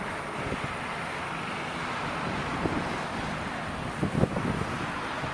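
Steady, fairly loud outdoor rushing noise, with a few faint low thumps about halfway through and again near the end.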